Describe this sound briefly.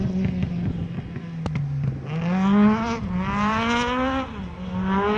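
Historic rally car engines at full throttle on a gravel stage.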